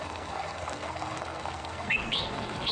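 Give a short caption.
Songbirds singing many short, falling chirps in quick succession over a steady babbling of flowing water.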